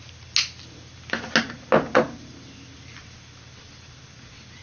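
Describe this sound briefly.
A few light clicks.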